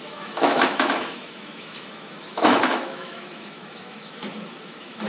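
Kitchen items being handled beside the stove: two short bursts of handling noise, about half a second in and about two and a half seconds in, with two softer knocks near the end.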